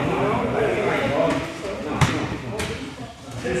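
Indistinct men's voices talking in the background, with one sharp thump about halfway through, the loudest sound.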